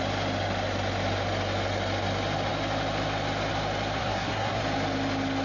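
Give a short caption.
Bobcat S150 skid steer's Kubota V2203 four-cylinder diesel engine running steadily, its tone stepping up and down several times.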